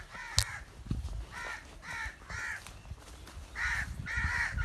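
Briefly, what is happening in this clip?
Birds calling over and over.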